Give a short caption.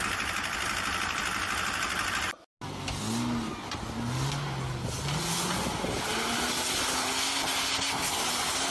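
An engine running steadily.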